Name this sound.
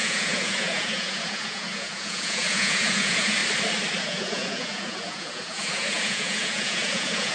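ambient noise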